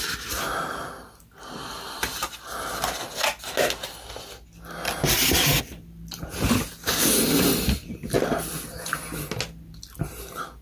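Mouth sounds of someone eating close to the microphone: chewing and noisy breaths, with a couple of sharp clicks about three and a half seconds in.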